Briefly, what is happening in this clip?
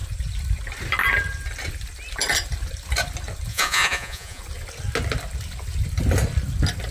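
Young dogs eating from bowls, lapping and chewing.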